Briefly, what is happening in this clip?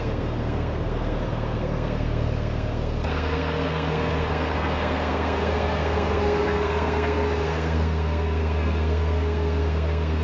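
Compact track loader's diesel engine running steadily while its pallet forks lift a basket of river stone.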